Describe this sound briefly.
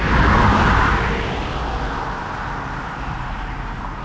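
Car driving on a road: steady tyre and engine noise with a low hum.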